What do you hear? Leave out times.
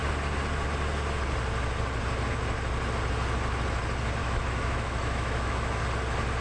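Steady low drone and road rush picked up under a 1999 GMC 3500 pickup with a 6.5 turbo diesel, driving at speed.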